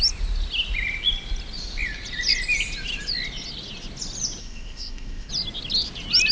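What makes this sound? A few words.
songbird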